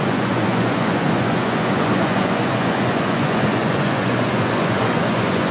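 Fast-flowing floodwater from a river over its banks, rushing steadily and evenly.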